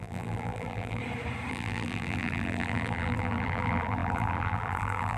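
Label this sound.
vehicle engine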